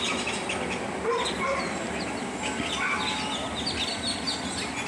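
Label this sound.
dog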